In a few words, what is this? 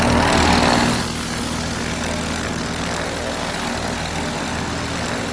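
aircraft engine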